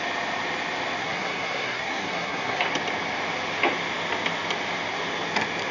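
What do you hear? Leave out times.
A 1981 Clausing Colchester 8054 geared-head engine lathe running under power: a steady mechanical hum with several pitched tones from the motor and headstock gearing, with a few sharp clicks scattered through.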